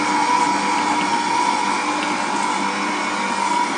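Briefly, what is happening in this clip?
Silvercrest SKM 650 A1 stand mixer's 650-watt motor running at a steady pitch with a whine, its flat beater working butter into flour and sugar for a shortbread dough.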